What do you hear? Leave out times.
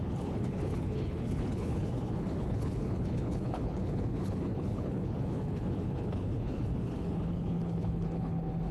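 Cabin noise in an Airbus A320 on final approach and landing, heard from a window seat over the wing: a loud, steady rush of engines and airflow with steady engine tones that drift in pitch as thrust changes.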